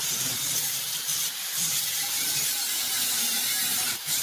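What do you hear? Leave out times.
Handheld angle grinder cutting into a rusted steel trailer floor crossmember.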